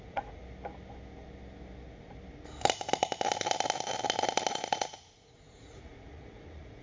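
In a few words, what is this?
MIG welder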